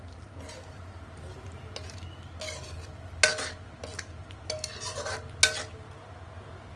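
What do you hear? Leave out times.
Red curry paste and coconut cream frying in a pan, stirred with a utensil that clacks and scrapes against the pan many times at an irregular pace, over a faint sizzle and a steady low hum.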